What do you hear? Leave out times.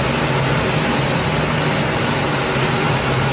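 Steady low hum with a hiss over it, the background noise of a commercial kitchen.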